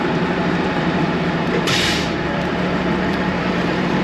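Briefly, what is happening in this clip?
Volvo FH 540 truck's diesel engine running at low speed.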